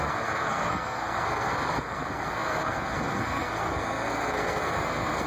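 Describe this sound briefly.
Engine of the McKeen motor car #22, a self-propelled railcar, running steadily as it creeps slowly along the track.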